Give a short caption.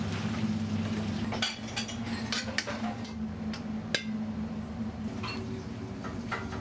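Commercial kitchen at work: a metal ladle and utensils clinking and scraping against a wok and pans, many separate clinks, over a steady low hum of the kitchen's burners and equipment, with food frying in the wok.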